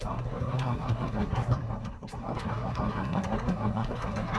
Underwater Kakan, Croatia - (795) Anchoring Mesa recording
Recording from Mesa during anchoring.
Recorded with UNI mics of Tascam DR100Mk3